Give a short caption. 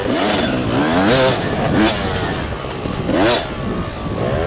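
Two-stroke 250 cc dirt bike engine, heard from the rider's helmet camera, revving up and down again and again as the bike is ridden hard, with short breaks between the pulls.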